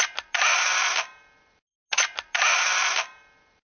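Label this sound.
camera shutter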